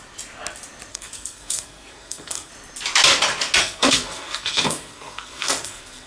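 Two dogs play-fighting: a quick run of short scuffles, huffs and mouthing noises, loudest around the middle, dying away about a second before the end.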